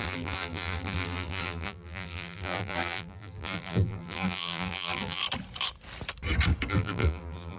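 Dry reed thatch being worked by hand and with thatching tools: a run of irregular scrapes and rustles of stems, with several sharp clicks near the end.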